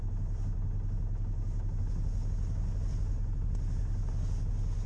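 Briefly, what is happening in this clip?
Side-by-side UTV's engine running steadily, a low drone with a fast pulse, heard from inside the cab.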